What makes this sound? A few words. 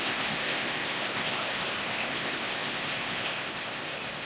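rain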